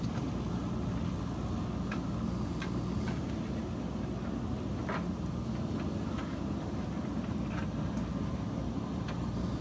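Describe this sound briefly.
JCB backhoe loader's diesel engine running steadily as it digs into a hillside, with scattered sharp knocks and clanks from the digging.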